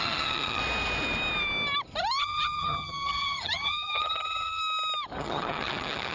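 Slingshot-ride riders screaming: long, very high held screams, the first slowly falling in pitch, then two held screams of about a second and a half each. A rushing noise follows, and another held scream comes near the end.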